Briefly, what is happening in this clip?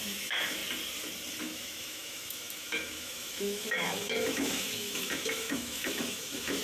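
A steel ladle stirring and scraping food frying in an aluminium pot, over a steady sizzle.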